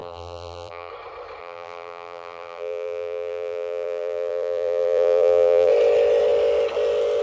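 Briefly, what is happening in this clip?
Electric drive motor and gearing of a Huina RC articulated dump truck whining steadily as it drives.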